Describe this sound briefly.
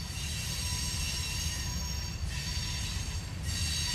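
Cars of a mixed freight train rolling past with a steady low rumble.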